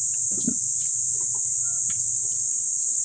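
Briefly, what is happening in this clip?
Chickens clucking now and then over a steady high-pitched insect drone, with a few light clicks.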